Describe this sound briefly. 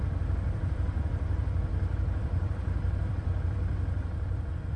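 ATV engine running steadily.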